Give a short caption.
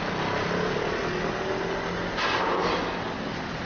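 Street ambience with a vehicle passing by.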